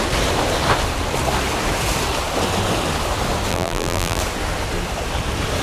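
Small surf waves washing over and splashing against granite jetty rocks, with wind buffeting the microphone as a steady low rumble.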